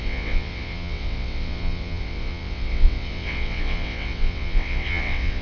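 Tarpon splashing as it breaks the water's surface near the boat: several short splashes, the clearest about three and a half and about five seconds in, over a low steady rumble.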